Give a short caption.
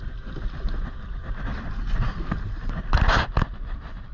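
Low wind rumble on a phone microphone on a small boat at sea.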